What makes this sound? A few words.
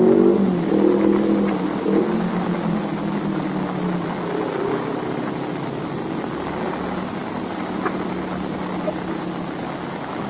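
rain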